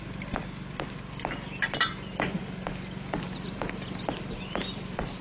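A man's footsteps striding on asphalt, brisk and even, about two steps a second.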